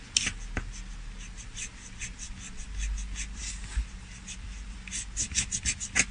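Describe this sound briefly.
Snap-off utility knife blade cutting a fluted wooden dowel flush with a particleboard cupboard door.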